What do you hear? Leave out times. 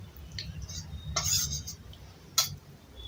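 Metal spoon clicking and scraping against a stainless steel bowl while scooping out food: a few faint separate clicks and one short scrape.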